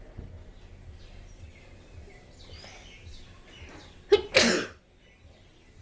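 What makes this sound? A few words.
sneeze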